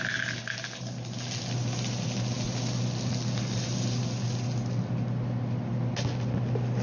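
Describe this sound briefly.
Dry beans and rice pouring from one plastic cup into another, a rushing rattle in repeated pours broken by short pauses, with a few sharp clicks of grains or cups.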